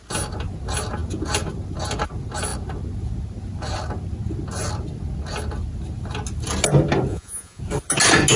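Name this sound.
ratchet wrench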